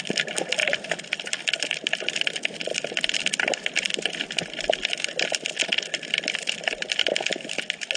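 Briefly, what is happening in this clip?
Snapping shrimp crackling on a reef, heard underwater: a dense, steady crackle of countless tiny clicks.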